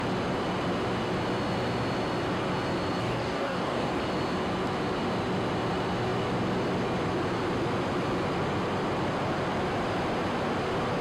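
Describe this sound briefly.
Loud, steady noise of a container ship's engine room with its machinery running: an even din with faint steady hums under it and no breaks.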